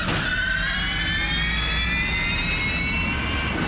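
Electric race car's drive motors whining, rising steadily in pitch as the car accelerates and then dropping away near the end as it slows, over tyre and road rumble. A single sharp knock sounds about a third of a second in.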